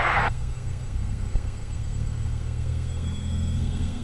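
Turbocharged six-cylinder engine of a Cessna 206 held at 1800 RPM for the run-up, heard only as a faint low hum through the headset intercom feed. The intercom hiss cuts off about half a second in, and there is a single click a little later.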